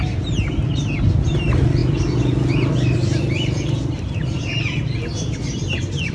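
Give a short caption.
A chorus of caged poultry and other birds calling at once: many short, high chirps sliding downward, one after another, with clucking, over a steady low hum.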